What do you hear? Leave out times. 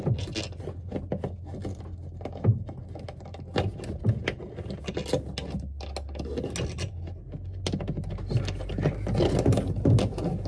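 Hands working a Rosen sun visor mount and its bolts against the cabin ceiling.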